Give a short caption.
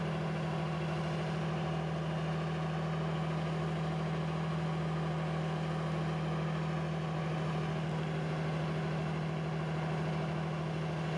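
Truck-mounted crane's engine running steadily at a raised speed.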